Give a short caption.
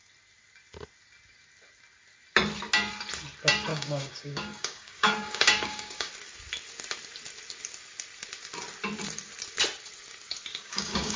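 Whole spices crackling in hot oil in a stainless steel pressure cooker.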